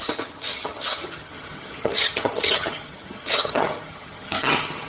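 Large kitchen knife cutting down through pastry dough and knocking on a stainless steel countertop: an irregular series of knocks, the sharpest two in the last second and a half.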